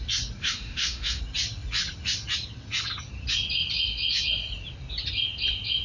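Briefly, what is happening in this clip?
Pied fantail calling.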